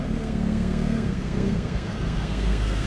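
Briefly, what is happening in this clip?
Street traffic with motor vehicles passing.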